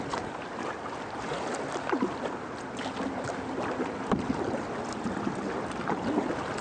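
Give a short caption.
Fast river water rushing and splashing close around a kayak as it runs a small dam waterfall and the rapids below it, with frequent short splashes and knocks against the hull.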